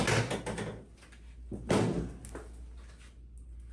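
Chiropractic drop table knocking during a face-down adjustment: a quick run of clacks and knocks, then one loud sharp knock about one and a half seconds in, followed by a few softer clicks.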